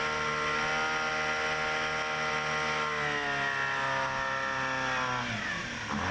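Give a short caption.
Yamaha 8 hp outboard motor running steadily while driving the boat.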